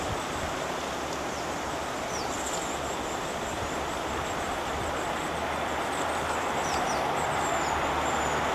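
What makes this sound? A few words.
bird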